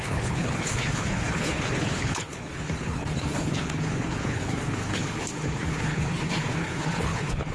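Steady low rumbling background noise, with a brief dip about two and a half seconds in and a few light clicks scattered through it.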